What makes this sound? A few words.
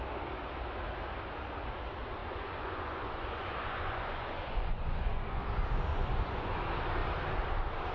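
jet engine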